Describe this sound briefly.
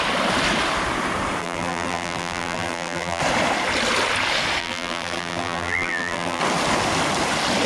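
Black Sea surf washing onto the beach.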